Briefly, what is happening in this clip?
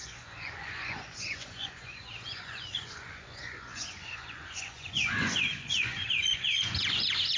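Birds chirping and calling.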